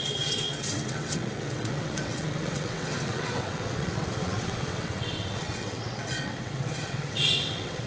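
Metal spatula scraping and clicking against an iron tava in scattered strokes, with a few short high squeaks, over a steady low background hum.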